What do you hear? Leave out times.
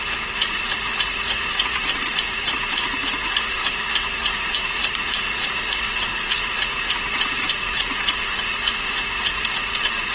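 Antique officer's alarm clock running, its balance-wheel escapement with visible hairspring ticking steadily and evenly.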